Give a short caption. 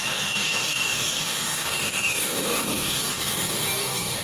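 Airbus A320 jet engines, first running at a steady low hum.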